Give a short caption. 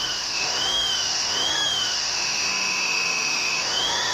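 Vacuum cleaner universal motor run from a variac straight to its brushes, its whine rising and falling again and again as the voltage is turned up and down, over a steady rush of air and brush sparking as it is overdriven to burn out the commutator.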